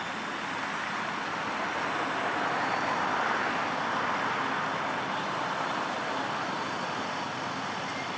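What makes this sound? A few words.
telehandler engine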